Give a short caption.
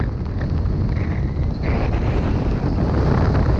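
Wind rushing over a skydiver's camera microphone under a parachute canopy in high, gusty winds.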